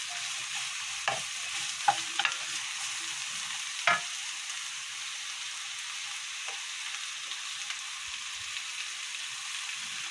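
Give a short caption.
Sliced onion, cabbage, zucchini and carrot sizzling in oil in a frying pan over high heat, with irregular sharp clicks and scrapes of a wooden spatula stirring them against the pan.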